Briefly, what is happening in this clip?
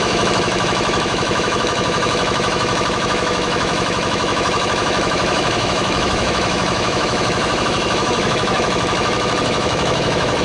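Small air-cooled single-cylinder diesel engine, new, running steadily while its throttle is worked by hand.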